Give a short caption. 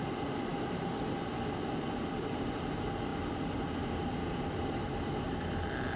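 Steady engine and road noise heard from inside a moving car's cabin, an even low rumble.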